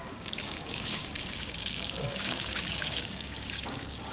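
Water pouring and trickling out of a tilted aluminium pot onto the ground as the pot is drained and the fish are held back by hand; the pouring starts about half a second in and runs steadily. A short pitched call, louder than the pouring, comes right at the end.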